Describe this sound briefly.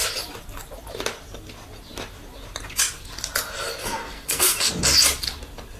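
Close-up eating sounds: fingers squelching through rice and curry against a steel plate, with wet chewing and lip-smacking clicks.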